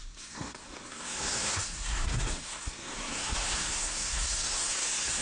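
Dry cut hay rustling and swishing close by as it is raked and gathered with a wooden-handled hay tool. The sound swells after about a second and stays up, with a few dull knocks.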